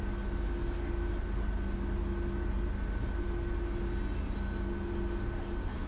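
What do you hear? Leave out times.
Diesel railcar idling at a standstill, heard from inside the car: a steady low engine hum with a couple of faint steady tones above it.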